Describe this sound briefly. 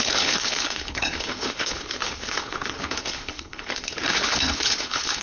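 Plastic zip-top bag crinkling steadily as it is opened and handled.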